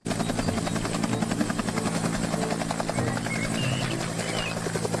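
Bell UH-1 'Huey' helicopter lifting off and climbing, its two-blade main rotor beating fast and evenly over the steady turbine. The sound starts suddenly about a quarter second in.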